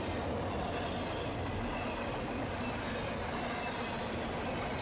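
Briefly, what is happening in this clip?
CSX double-stack intermodal freight train rolling past: a steady rumble of the well cars with a rhythmic clicking of wheels over the rail joints and recurring high-pitched wheel squeal.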